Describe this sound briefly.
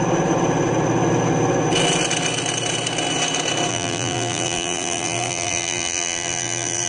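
Benchtop bandsaw running steadily while its blade cuts thin lite plywood for model-aircraft wing ribs.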